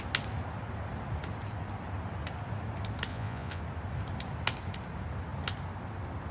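Scattered light, sharp clicks and taps, about a dozen, as small objects are handled on a wooden bench top, one louder tap about two-thirds of the way in, over a steady low rumble of outdoor background.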